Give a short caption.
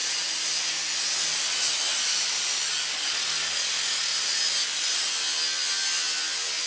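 Gas-powered Stihl rotary cut-off saw cutting through the sheet-metal panels of a garage door, a loud steady high grinding hiss over the running engine.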